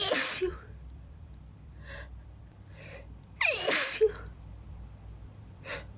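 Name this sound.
sneeze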